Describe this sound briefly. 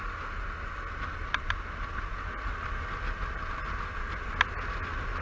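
Honda Silverwing 600 maxi-scooter riding along with wind rumbling on the microphone and the engine running steadily, with a few light knocks.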